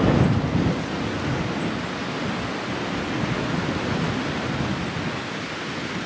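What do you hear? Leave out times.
Steady wind rushing through bare woods: an even hiss with no distinct events.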